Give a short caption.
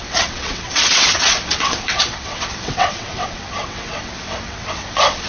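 Olde English bulldog playing with a toy in its mouth, making short breathy huffs.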